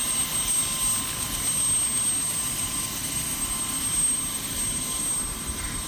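Light two-blade helicopter running on the ground with its main rotor turning, a steady, continuous engine and rotor noise.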